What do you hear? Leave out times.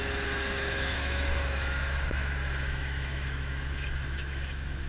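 Road-paving machinery running: the steady low hum of the asphalt paver truck's engine and a small road roller, growing slowly louder as the machines draw near.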